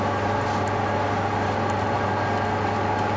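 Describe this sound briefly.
Steady low mechanical hum of a running motor or fan, with a strong low tone that holds without change.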